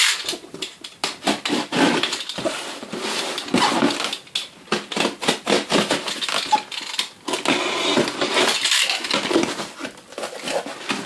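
Cardboard parcel being opened: a utility knife slitting the packing tape and the box flaps pulled open, giving a run of irregular rustles, scrapes and sharp knocks of cardboard.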